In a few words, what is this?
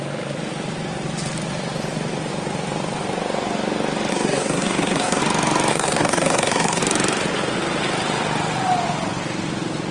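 vehicle engine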